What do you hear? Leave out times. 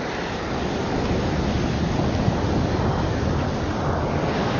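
Ocean surf breaking on the beach with wind rushing on the microphone, a steady, even noise.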